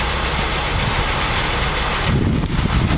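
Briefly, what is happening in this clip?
Diesel engine of a rail multi-purpose vehicle (MPV) running steadily.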